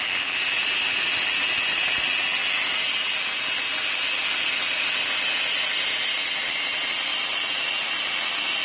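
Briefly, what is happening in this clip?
Mixed corn and grain poured into a bucket in several short bursts.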